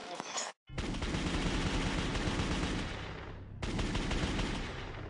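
Rapid automatic gunfire: a long sustained burst starting about a second in, a brief break, then a second burst that fades away.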